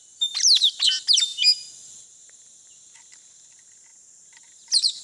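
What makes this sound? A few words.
parrot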